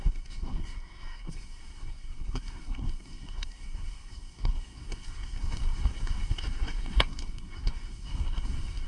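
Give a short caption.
Mountain bike riding down a rocky dirt trail: wind rumbling on the microphone, tyres rolling over dirt and rock, and many sharp knocks and rattles as the bike hits bumps.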